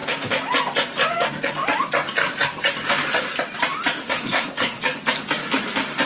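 A mother dog panting in quick, steady breaths, with a few faint high squeaks from her newborn puppies now and then.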